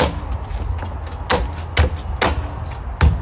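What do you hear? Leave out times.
Tyre-changing hand tools knocking against metal.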